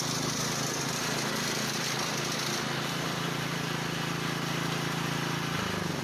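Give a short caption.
Troy-Bilt TB30R riding mower's single-cylinder Briggs & Stratton engine running steadily on a test run after a blade belt replacement.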